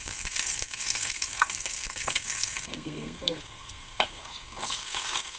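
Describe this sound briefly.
Food sizzling in hot oil in a pan.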